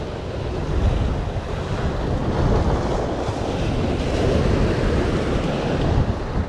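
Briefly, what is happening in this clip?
Ocean surf washing and breaking against rocks below, with wind buffeting the microphone in uneven low gusts.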